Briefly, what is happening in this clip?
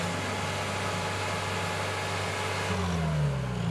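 Diesel engine of a Kubota DC70 tracked combine harvester running hard under load as it tows a mud-stuck tractor on a chain.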